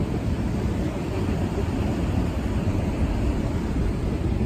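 Steady rushing of creek water spilling over a low concrete weir and running through the shallows.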